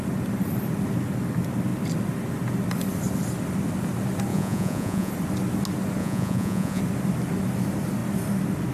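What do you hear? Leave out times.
Steady low mechanical hum, with a few faint clicks scattered through it.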